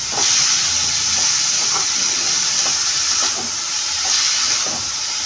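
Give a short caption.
Shredded potatoes sizzling in ghee in a metal kadhai while a metal spatula stirs them, the hiss swelling and easing as the shreds are turned, with light clicks and scrapes of the spatula against the pan.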